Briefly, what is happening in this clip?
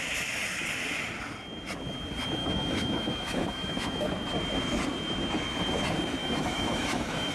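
Steam locomotive working.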